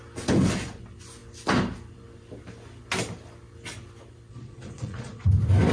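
Split firewood knocking as pieces are handled and stacked: three sharp knocks a second or so apart, then a longer, louder clatter of several pieces near the end.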